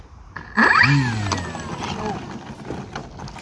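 Electric motor of a large RC aerobatic plane (Flex RV8, 70-size motor on a 6S battery) throttled up in a sudden burst about half a second in: the propeller whine climbs sharply, then winds down over the next second or so. A man laughs over it.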